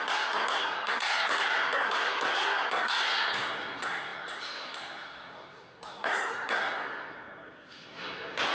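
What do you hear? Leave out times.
Table tennis ball clicking off paddles and the table in several short rallies, each strike ringing on in the hall.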